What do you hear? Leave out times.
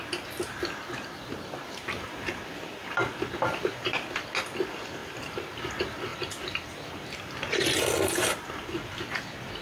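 Mukbang eating sounds of rice-cake and dumpling soup: scattered small clicks of chopsticks against a ceramic bowl and chewing.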